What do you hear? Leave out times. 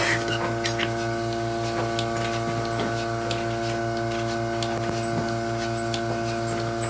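Milking machine running steadily: the vacuum pump's motor hum under the Surge bucket milker, with faint regular ticks.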